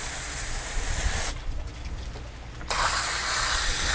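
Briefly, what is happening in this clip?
Garden-hose spray nozzle hissing as it sprays water onto two freshly gutted fish on a cutting board, rinsing them clean.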